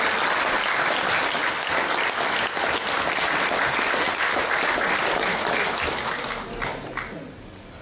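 Audience applauding in a hall. The dense clapping dies away about seven seconds in.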